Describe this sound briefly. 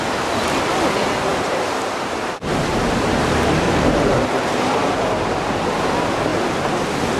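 Steady rushing of sea water around a moving boat, mixed with wind noise on the microphone, broken off for an instant a few times.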